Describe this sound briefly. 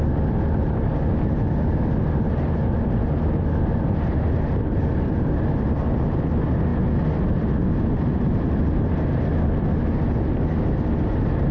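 2017 Honda VFR1200X motorcycle cruising at steady highway speed. Loud, even wind rush over the microphone with the engine's steady drone underneath, unchanging throughout.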